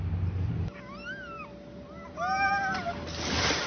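A low rumble that cuts off about a second in, followed by two short high-pitched calls, each rising and then falling in pitch, about a second apart, over a faint steady hum.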